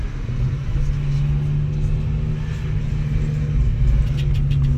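Car interior noise while driving: a steady low engine and road rumble, with a few light clicks near the end.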